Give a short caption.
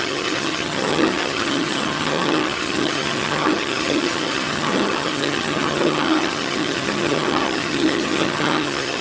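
Electric hand mixer running at high speed, its twin beaters whipping eggs and sugar in a plastic bowl.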